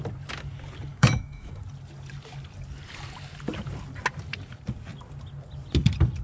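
Knocks and clatter of a metal-handled landing net and gear against an aluminium jon boat while a fish is netted, the loudest knock about a second in and a cluster of knocks near the end, over a steady low hum.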